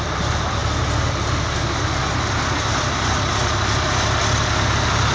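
The 38-litre V12 tank diesel engine of the world's heaviest motorcycle running at idle, a low, steady rumble.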